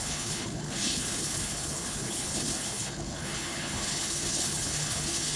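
Gravity-feed airbrush spraying paint, a steady hiss of air and paint that stops for a moment three times: about half a second in, midway, and just before the end, as the trigger is let off.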